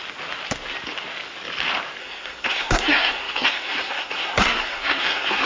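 Punch impacts in a fistfight: two loud hits about a second and a half apart near the middle, with lighter hits before and after, over crowd noise.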